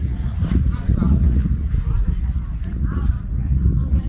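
Voices of players and spectators calling out faintly across a baseball field, over a constant low rumble.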